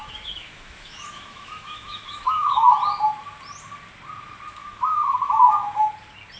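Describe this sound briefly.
Zebra dove (perkutut) cooing.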